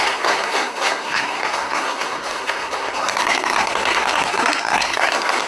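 Audience applauding, a dense patter of many hands clapping that grows louder a little over halfway through.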